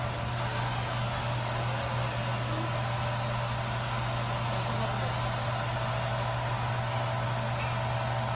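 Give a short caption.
Neck-ring threading machine running, a steady, even low hum throughout.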